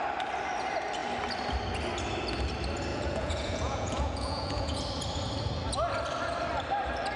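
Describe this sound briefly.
Live basketball game in a large echoing gym: the ball bouncing on the hardwood court, with players' voices.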